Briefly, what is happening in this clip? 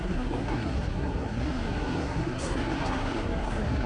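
BNSF double-stack intermodal freight train rolling past, its well cars' steel wheels making a steady noise on the rails with scattered clicks.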